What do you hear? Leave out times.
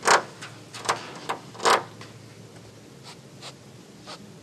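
Siamese cat meowing.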